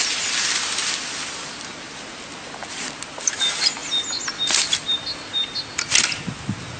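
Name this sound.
hay fork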